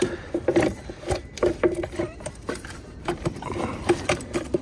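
A quick series of clicks and knocks from a 10 mm ratchet and the plastic air box being worked loose under a car's hood. The engine is off.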